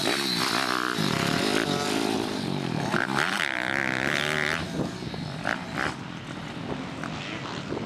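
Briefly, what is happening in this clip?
Bucci F15 motocross bike's engine ridden hard, revving up and backing off again and again, its pitch rising and falling with each throttle change.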